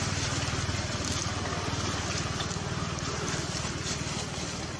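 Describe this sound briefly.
An engine running steadily, a low hum that holds without breaks.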